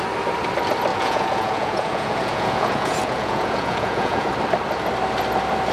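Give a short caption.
Shantui crawler bulldozer working: its diesel engine runs steadily with a whine held over it and irregular clanking from the steel tracks.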